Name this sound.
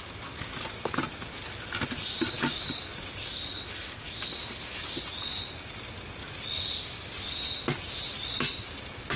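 hoe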